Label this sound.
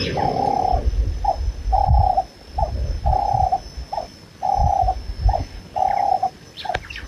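elephant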